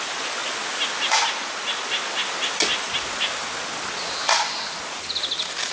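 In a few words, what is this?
digging tool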